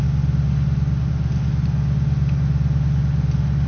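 Steady low hum, with a few faint light ticks as hard plastic model-kit parts are handled.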